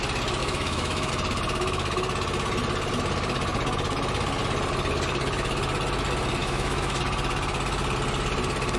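Engine of a motorised outrigger bangka running steadily with the boat under way, a loud, fast, even beat that holds the same pace throughout.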